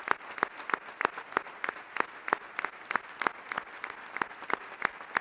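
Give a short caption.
Applause from a roomful of people clapping.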